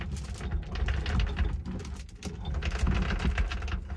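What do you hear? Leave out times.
Steel anchor chain clinking and rattling link against link, an irregular, dense clatter as it is fed down into a chain locker and flaked back and forth into a pile by hand.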